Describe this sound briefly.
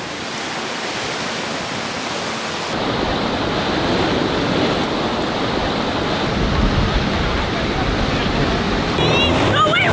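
Short clips of powerboats and motor yachts running through rough inlet water, one after another. Boat engines drone under the rush and crash of waves and spray against the hulls, with wind buffeting the microphone. The mix changes abruptly at each cut.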